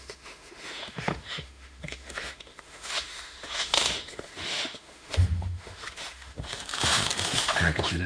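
Rustling and crinkling of a canvas hoodie as it is handled and unfolded, in irregular soft scrapes, with a louder stretch of rustling near the end.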